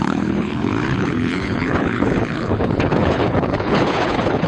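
Motocross dirt bike engines revving and running hard as the bikes race past, with wind noise on the microphone.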